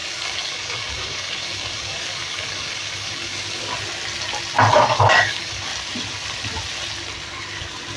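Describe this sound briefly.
Cubed pumpkin sizzling in oil in a kadai, a steady frying hiss.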